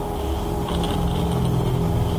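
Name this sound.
computer mouse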